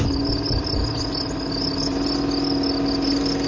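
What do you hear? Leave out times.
Crickets chirping in a fast, even pulse of high chirps over a steady low hum.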